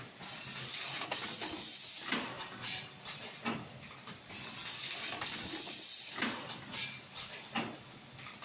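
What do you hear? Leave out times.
Automatic bottle blow molding machine cycling.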